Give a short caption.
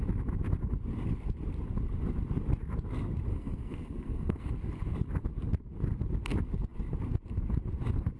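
Wind buffeting the microphone of a camera on a sailing dinghy under way, a loud, steady low rumble, mixed with water rushing past the hull and spray hitting the boat and lens in scattered short knocks.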